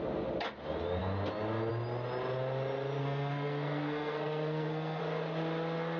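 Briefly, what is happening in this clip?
Stinson L-1's inertia starter being wound up.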